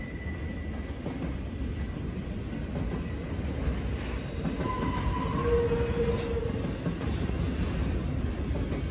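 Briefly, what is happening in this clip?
Intermodal freight train cars rolling past: a steady rumble of steel wheels on rail, broken by a few brief high-pitched squeals from the wheels at different pitches.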